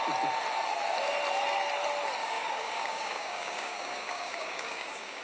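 Audience applauding, with a few voices calling out over the clapping; it is loudest early and fades slowly toward the end.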